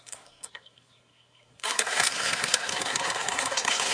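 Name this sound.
small engine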